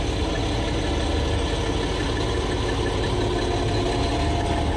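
Articulated lorry's diesel engine idling steadily, heard from inside the cab.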